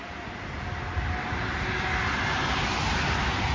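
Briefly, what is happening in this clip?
Jet aircraft passing.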